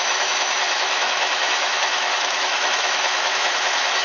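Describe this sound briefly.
Snack-food extruder running under its electric motor: a steady, fast mechanical clatter with a thin high whine on top.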